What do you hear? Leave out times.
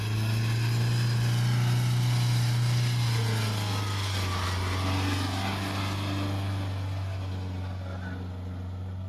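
Mahindra Thar's engine revving hard as the 4x4 drives through deep mud.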